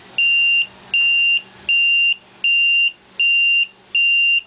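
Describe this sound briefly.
Low-voltage alarm's buzzer beeping.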